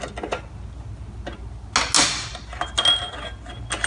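Light metal clicks of a wrench working the float bowl bolt on a small-engine carburetor. About two seconds in comes one sharp clank of the wrench set down on the steel workbench, followed by faint metallic ringing and clinking.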